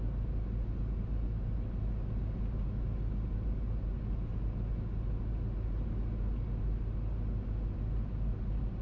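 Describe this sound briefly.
Steady in-cab drone of a truck cruising at highway speed: a deep, even engine hum under a constant hiss of tyre and road noise.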